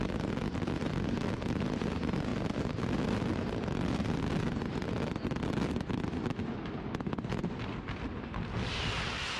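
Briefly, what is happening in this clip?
Aerial fireworks display: a dense, continuous barrage of shells and salutes bursting in rapid succession, their bangs running together into one loud rumble.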